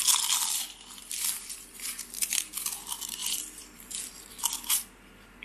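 Close-up crunching of a crisp oven-baked kale chip being bitten and chewed, with loud brittle crackles at first that thin out and stop about four and a half seconds in.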